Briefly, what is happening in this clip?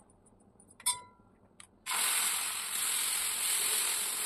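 Dosa sizzling on a hot iron tawa as it is lifted off with a spatula.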